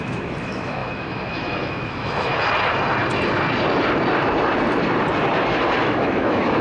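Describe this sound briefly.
Embraer E-195LR twin-turbofan jet at take-off power: a steady high whine over broad jet noise. It builds slowly.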